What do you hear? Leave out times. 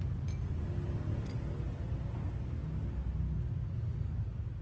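Steady low rumble of road traffic.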